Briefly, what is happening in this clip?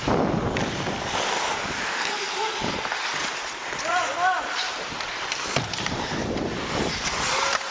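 Ice skate blades scraping and carving on the ice, heard close up from a skater's helmet, with many sharp clacks of sticks and puck throughout and voices calling out now and then.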